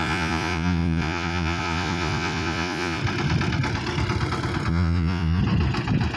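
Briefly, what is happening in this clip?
Diesel engine of a power tiller hauling a loaded trolley, running loud and close.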